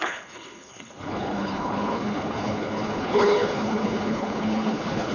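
A coach bus engine running steadily, with one short blast of the bus horn a little past the middle.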